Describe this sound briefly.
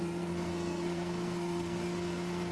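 Polaris snowmobile engine running at a steady cruising pitch, with a rush of track and wind noise.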